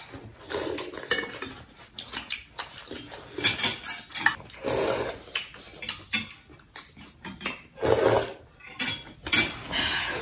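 People eating noodle soup: chopsticks and spoons clinking against bowls, with irregular slurping and mouth sounds from eating the noodles and broth.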